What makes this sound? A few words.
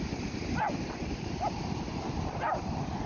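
dog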